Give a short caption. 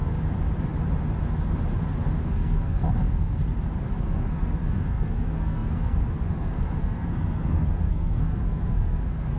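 Steady cabin noise of a Toyota car cruising at highway speed: a low engine and road drone with tyre hiss.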